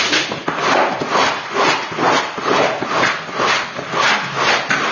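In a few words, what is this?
squeegee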